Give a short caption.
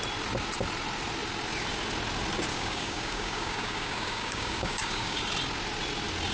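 Small metal valve-train parts clicking as they are set into the bores of an aluminium cylinder head: about seven short, sharp clicks at irregular intervals, two of them in quick pairs. A steady background noise runs underneath.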